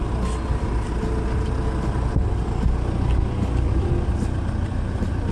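Steady low rumble of a vehicle engine idling, with a single sharp knock about two seconds in.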